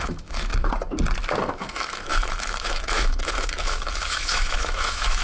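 A foil trading-card pack wrapper being crinkled and torn open by hand, a dense run of crackling and rustling, loudest near the end, as a card box is unpacked.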